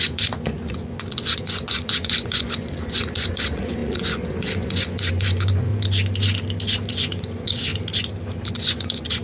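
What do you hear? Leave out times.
A carrot being rasped with a kitchen tool in quick, repeated scraping strokes, with a few short pauses, sped up to double speed.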